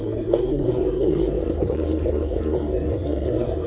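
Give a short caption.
Honda NC700's 670 cc parallel-twin engine running as the motorcycle is ridden off-road, its pitch rising and falling with the throttle.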